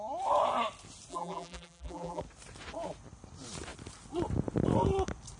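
Goats bleating: a run of short, wavering bleats, with a louder, deeper and rougher call about four and a half seconds in.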